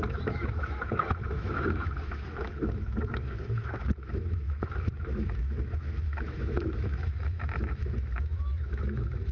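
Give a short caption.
Wind buffeting the microphone on a rowing boat under way, over the rush and splash of water as the crew rows.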